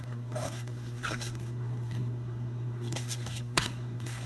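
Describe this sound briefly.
Stiff tarot cards being slid and flipped between two stacks held in the hands, with scattered sharp card clicks.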